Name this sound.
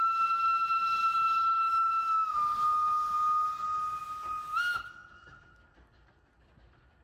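steam locomotive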